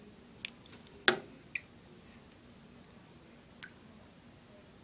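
A few light clicks and taps from a hand handling a wet first-generation iPod touch, the loudest about a second in.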